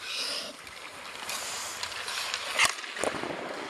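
Hockey skates scraping and carving on rink ice, a steady hiss, with one sharp puck impact about three seconds in.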